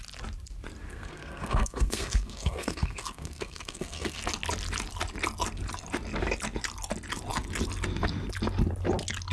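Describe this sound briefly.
Close-miked chewing of a big mouthful of yeolmu bibimbap, with its young radish kimchi, cabbage and bean sprouts giving dense, rapid wet crunching and mouth clicks.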